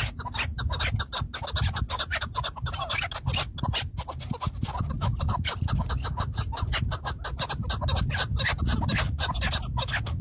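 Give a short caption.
Chukar partridges calling.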